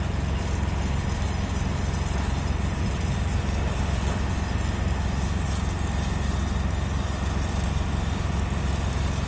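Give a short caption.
Diesel engine of a Haulotte H21TX 4x4 boom lift running steadily while the raised telescopic boom is moved.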